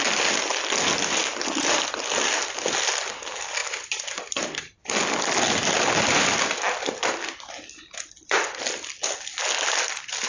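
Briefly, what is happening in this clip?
Plastic parcel wrapping and a plastic bag crinkling continuously as they are handled and opened, with small zip-lock packets of beads and stones rustling against each other.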